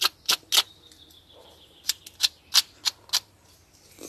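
Nippers snipping small oak twigs into pieces: a quick run of sharp clicks about three to four a second, a pause of about a second, then another run.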